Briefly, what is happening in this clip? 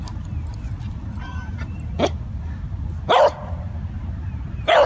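Beagle puppy barking.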